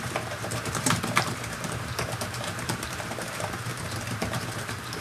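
Typing on a Lenovo Legion Y7000 laptop keyboard: a quiet, fast, irregular patter of key clicks.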